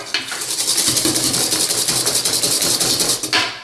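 Wire whisk beating a liquid egg, sugar and vanilla mixture against the sides of a copper bowl, in a rapid, even rhythm of scraping strokes. It starts just after the beginning and stops about half a second before the end.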